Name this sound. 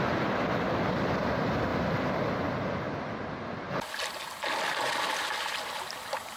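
water splashing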